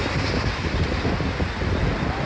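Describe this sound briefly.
Steady rumble of a moving vehicle with heavy wind buffeting the microphone.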